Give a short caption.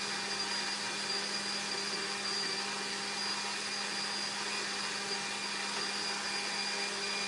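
Countertop electric blender running at a steady speed with a constant motor whine, blending pineapple with water into a thick juice.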